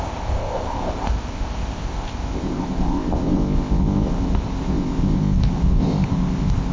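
Wind buffeting the microphone, with a few sharp clicks from fingers handling a wire-coil cage feeder. A steady low hum comes in about two seconds in.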